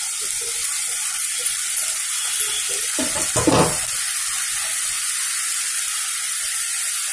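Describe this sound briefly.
Maida dough strips deep-frying in hot oil in a steel pan: a steady sizzling hiss that grows gradually louder as more pieces go into the oil.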